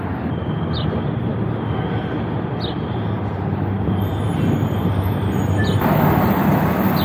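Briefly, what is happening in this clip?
City street traffic noise.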